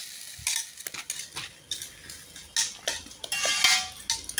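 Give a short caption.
Boiled chow mein noodles frying in hot oil on a large iron tawa: a steady sizzle, with a spatula scraping and knocking against the pan as the noodles are tossed.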